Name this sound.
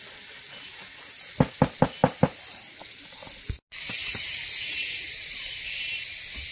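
knocking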